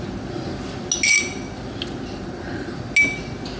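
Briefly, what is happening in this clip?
Metal spoon clinking against a glass jar and a ceramic plate as chutney is spooned out and spread. There are about eight sharp clinks, irregularly spaced, each ringing briefly.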